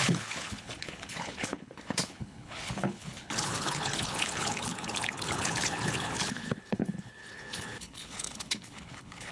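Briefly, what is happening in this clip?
Kitchen tap running and splashing into a stainless-steel sink as carrots and beets are rinsed under it by hand, with small clatters and drips.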